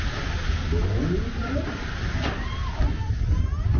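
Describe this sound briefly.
Log flume boat hauled up the final lift hill by its conveyor chain: a steady low mechanical rumble with running water.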